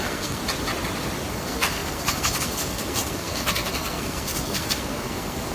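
Paintbrush stroking acrylic paint onto a stretched canvas: a run of faint, short strokes from about two seconds in until about five seconds in.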